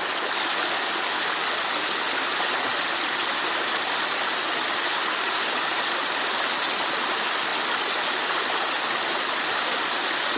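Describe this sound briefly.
Shallow forest stream running, a steady, unbroken rush of water.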